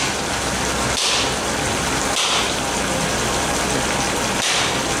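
A knife slicing through soft cooked besan gatta rolls on a ceramic plate: four short scraping cuts about a second apart, over a steady background hiss.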